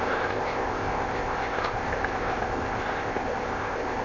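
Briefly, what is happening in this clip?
Steady rolling noise of a bicycle on the move: tyre and road rumble mixed with wind on an action camera's microphone, with a faint steady whine.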